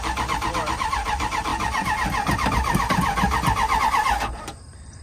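Dodge Ram 1500 V8 cranking on its starter in an even, steady rhythm without firing, then stopping about four seconds in. The engine won't catch after the crash, and the crew wonder whether a fuel line was ripped off.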